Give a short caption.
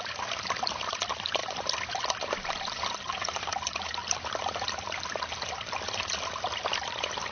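Shallow rocky stream running over stones: a steady, even splashing and gurgling of water.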